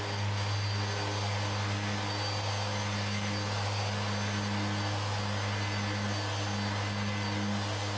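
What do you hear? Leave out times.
Electric random orbital sander with dust extraction, running steadily while sanding primer on a car roof: a faint, steady low hum with a hiss, swelling and easing slightly as the pad is moved.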